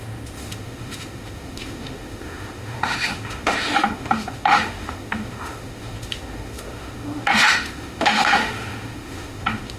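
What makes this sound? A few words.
spatula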